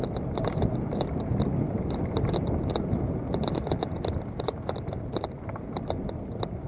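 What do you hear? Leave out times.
Mountain bike riding fast down a leaf-covered dirt trail: knobby tyres rumbling and crunching over the ground, with dense rattling and clicking from the bike over the bumps.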